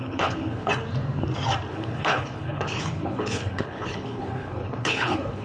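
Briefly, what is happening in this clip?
Slotted steel spoon stirring wet chicken gravy in a metal kadai, scraping and clinking against the pan at irregular intervals.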